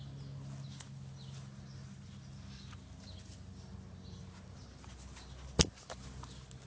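A dog mouthing and chewing an old sneaker, with faint scattered clicks and rustles over a steady low hum. About five and a half seconds in, one loud, sharp knock as the dog bumps into the phone that is recording.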